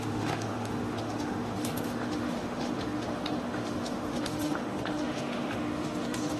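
Fingers snapping the stems off fresh green chillies: a scatter of small, crisp clicks and snaps, over a faint steady hum.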